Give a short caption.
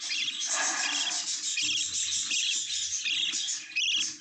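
A brood of budgerigar chicks in a nest box calling together.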